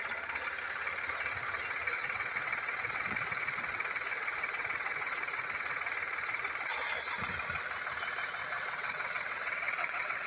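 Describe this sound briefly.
Sonalika DI 745 tractor's diesel engine running hard under load as the tractor strains in loose sand, its rear wheels digging in. A few sharp knocks stand out above the steady engine noise.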